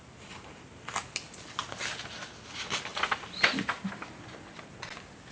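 Paper pages and inserts of a handmade junk journal being handled and turned, giving soft rustles and short faint crinkles and taps scattered through, a little busier in the middle.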